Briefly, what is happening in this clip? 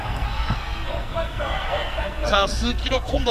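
Arena sound of a fight.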